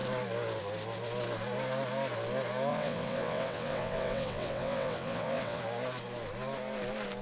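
Gas-powered string trimmer running at high speed while cutting tall grass, its engine pitch wavering up and down as the line bites into the growth.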